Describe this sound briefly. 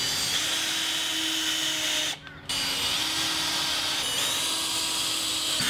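Cordless drill running into the corner of a timber frame.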